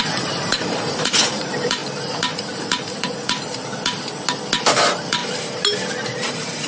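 Steel bar knocking against the steel gland of a hydraulic cylinder, about a dozen sharp metallic clinks at roughly two a second, driving the piston and gland assembly out of the barrel.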